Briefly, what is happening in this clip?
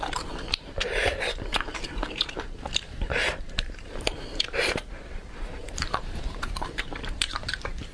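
Close-miked eating sounds of roasted bone marrow being spooned and sucked from a bone and chewed: dense wet mouth clicks and chewing.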